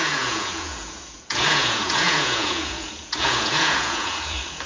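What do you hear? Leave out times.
Countertop blender running in three pulses, each starting sharply and fading, as it purées a thick load of avocado with garlic, chili and sour cream into guacamole.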